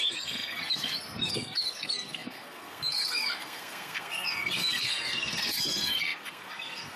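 A flock of gulls calling close overhead: many short, overlapping high calls, thickest about four and a half to five and a half seconds in and again near the end.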